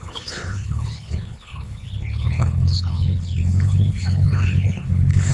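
Small birds chirping faintly over a low steady rumble that grows louder about two seconds in.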